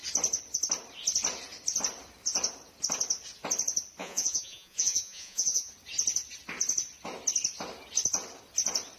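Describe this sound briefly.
Caged blue nuthatch singing.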